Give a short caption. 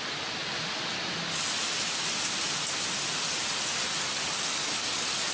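Heavy rain pouring down on a street and pavement.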